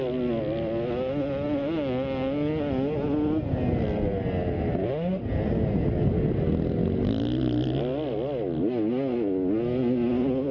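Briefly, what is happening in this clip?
2002 Honda CR250's two-stroke single-cylinder engine, ridden hard around a motocross track: it revs up, climbing in pitch, and drops off again over and over as the rider works the throttle and gears.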